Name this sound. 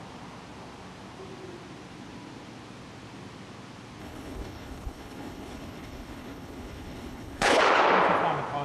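gunshot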